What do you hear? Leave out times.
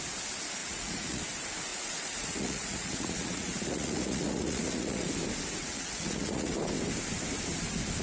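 Wind buffeting the microphone in irregular gusts over a steady rushing hiss of the flooded Manjira river flowing under the bridge.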